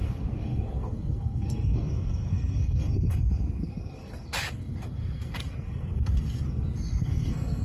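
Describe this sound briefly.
Outdoor ambience: a steady low rumble with birds chirping on and off, and a few sharp clicks and knocks.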